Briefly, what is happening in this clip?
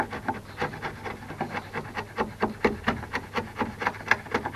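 Wood chisel pushed by hand, paring a notch in a wooden stringer: a steady run of small scraping, crackling cuts as the edge shaves off wood fibres, with a few sharper clicks among them.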